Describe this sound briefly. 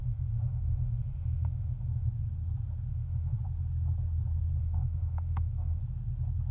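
Motorboat engine running under way, with a heavy low rumble of wind and water on the boat-mounted microphone.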